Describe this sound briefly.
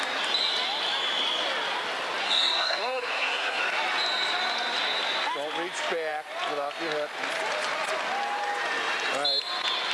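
Many overlapping voices talking and shouting in a large, echoing gymnasium, with no single voice standing out.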